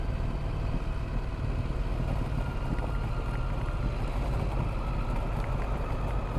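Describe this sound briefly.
Adventure motorcycle riding along a gravel road, heard from the rider's onboard camera: a steady mix of engine, tyre noise on gravel and wind rush.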